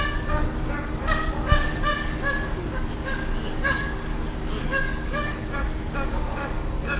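A flock of magpie geese honking, many short calls overlapping and repeating several times a second.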